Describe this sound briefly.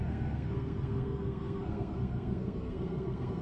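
Can-Am Defender side-by-side's Rotax engine running steadily at driving speed on a gravel road, with a low rumble from the drivetrain and tyres.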